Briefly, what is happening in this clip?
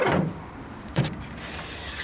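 Metal windshield frame of a 1931 Studebaker being handled and offered up to the body: about eight separate knocks and clunks.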